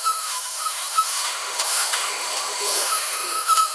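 Electric arc welding on steel: a sputtering hiss that swells and fades, as the mounting brackets for a tractor's power-steering cylinder are welded to the front axle.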